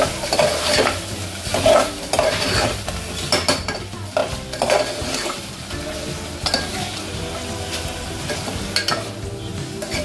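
A steel spoon stirring and scraping fried meat koftas through masala in an aluminium pressure cooker, with the oil and spices sizzling. Near the end there is a quick run of metal clinks.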